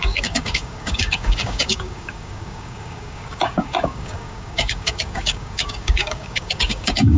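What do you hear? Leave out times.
Computer keyboard typing, faint, in quick runs of keystrokes.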